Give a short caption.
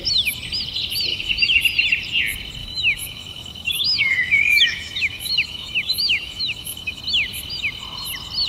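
Nature ambience of crickets trilling steadily and birds chirping in quick, overlapping calls.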